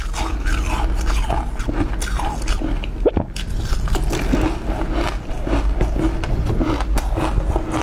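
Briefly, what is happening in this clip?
Close-miked biting and crunching of chunks of blue-dyed ice, with chewing, sharp cracks and crackles coming irregularly and densely throughout.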